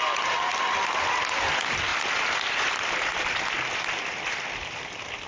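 Studio audience applauding after a live vocal performance, the clapping dying away over the last few seconds.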